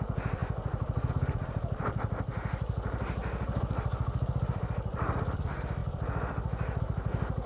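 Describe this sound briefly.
Motorcycle engine running steadily at low revs, an even, fast throb of firing pulses that holds through without a break.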